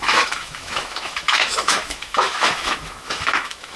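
Irregular clatter: about a dozen short knocks, scrapes and crunches in four seconds, as of objects handled or stepped on amid debris.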